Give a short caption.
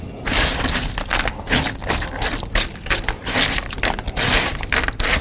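Chocolate-coated Chex cereal being tossed and turned by a gloved hand on a parchment-lined sheet pan.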